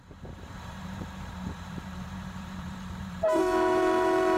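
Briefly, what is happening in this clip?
Locomotive air horns blown one after another on compressed air, each sounding a multi-note chord.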